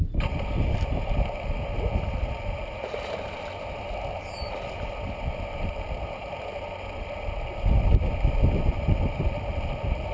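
Wind buffeting the boat-mounted camera's microphone, gustier in the second half. About half a second in, a steady electric motor hum starts and holds: the bass boat's bow-mounted trolling motor running.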